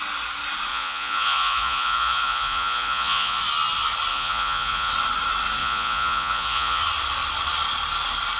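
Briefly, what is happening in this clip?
Power tool, most likely an angle grinder, cutting through a steel light pole.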